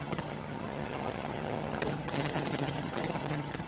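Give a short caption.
Fireworks going off in rapid succession.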